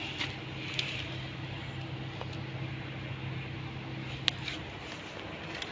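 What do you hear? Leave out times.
A steady low mechanical hum, like a motor or engine running, with a few light clicks.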